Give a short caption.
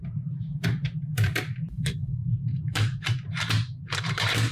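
Small neodymium magnet balls snapping and clicking against each other as a sheet of them is peeled off and pressed onto a cube. The clicks are sharp and irregular, some loud, over a steady low hum.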